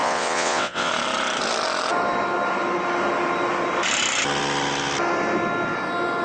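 Ryobi cordless leaf blower running, blowing concrete dust off the slab. Its motor whine and rush of air are steady but change abruptly in level and pitch several times.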